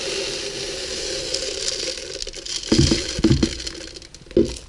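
Unhulled hemp seeds pouring into a plastic blender jar, a steady hiss that fades out over the first few seconds, followed by three sharp knocks.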